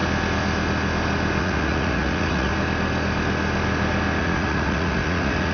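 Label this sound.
engine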